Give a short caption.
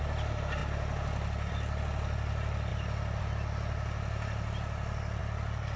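Diesel tractor engine running steadily while pulling a disc harrow through a field.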